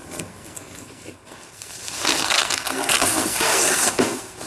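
A cut sheet of extruded acrylic with its blue protective film is handled and slid across the CNC router's spoilboard: faint crackling and scraping of plastic for about two seconds, a sharp click a little after three and a half seconds in, and another short rustle near the end.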